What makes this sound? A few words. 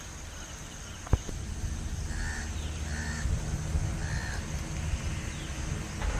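crow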